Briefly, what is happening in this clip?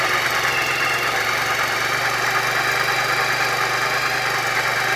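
Single-cylinder four-stroke GY6 scooter engine idling steadily on a very cold morning, a little fast.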